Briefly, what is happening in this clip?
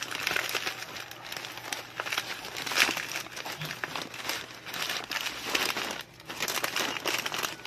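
Crinkling and rustling of a flower bouquet's wrapping as it is handled and pulled apart, in irregular crackly bursts.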